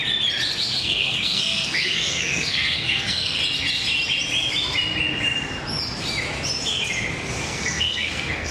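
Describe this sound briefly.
Several caged green leafbirds (cucak ijo) singing at once in competition. The result is a dense, unbroken tangle of high whistles and chirps that sweep quickly up and down in pitch.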